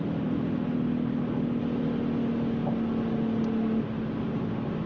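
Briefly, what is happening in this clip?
Nissan 370Z's 3.7-litre V6 through a Tomei titanium exhaust, heard inside the cabin while driving, over tyre and road noise.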